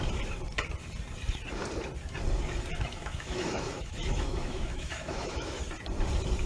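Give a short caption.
Wire whisk stirring flour into a runny dough in a mixing bowl, in repeated uneven scraping strokes.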